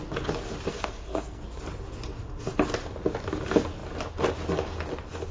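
Light rustling and crinkling with scattered small taps: thin test silk sheets and papers being handled and laid into a cardboard kit box.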